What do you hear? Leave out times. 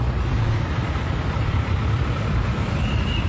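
Road traffic: a steady low rumble of large vehicle engines passing close.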